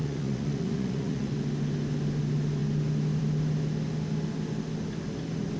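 Ferrari 458 Italia's V8 running steadily at low revs in fifth gear, cruising gently on a cool-down lap, heard from inside the cabin with road noise.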